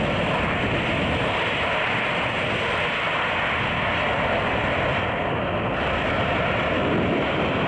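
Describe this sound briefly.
Airbus A340 jet engines during landing and rollout: a loud, steady jet roar.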